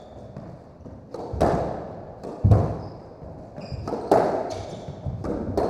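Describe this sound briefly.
Squash rally.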